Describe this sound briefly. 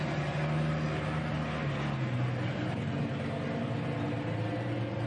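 Modified Chevrolet Opala engine running as the car drives off slowly, a deep steady note with small rises and dips in pitch.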